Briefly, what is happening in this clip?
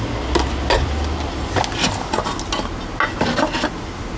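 Hard resin orgonite castings knocking against a metal muffin tin and being set down on wooden slats: scattered sharp knocks and clinks.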